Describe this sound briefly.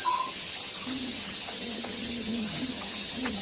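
A steady, high-pitched drone of summer cicadas, with faint distant voices murmuring underneath.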